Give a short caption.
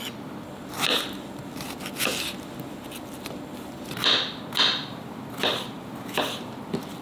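Kitchen food-prep sounds.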